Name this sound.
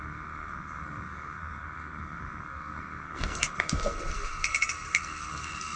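fishing reel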